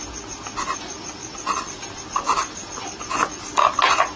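Pen tip scratching on notebook paper in short, faint strokes as arrowheads are drawn on the ends of lines, with the strongest cluster of strokes about three and a half seconds in.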